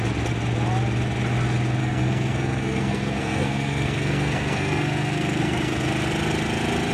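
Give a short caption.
Modified John Deere pulling tractor's engine running at full throttle while it drags a weight-transfer sled. The engine note climbs in pitch and a high whine rises over it and holds.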